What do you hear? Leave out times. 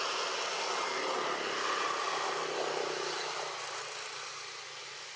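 Engine noise of something passing by.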